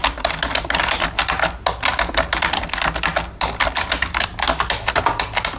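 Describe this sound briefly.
Continuous random typing on a computer keyboard.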